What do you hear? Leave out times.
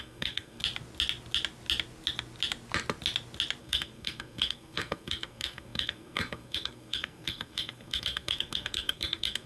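Typing on a custom gasket-mounted Onyx mechanical keyboard with a PC plate, linear MM switches (POM top, nylon bottom, UPE stems, 53.5 g springs) and GMK Dandy keycaps.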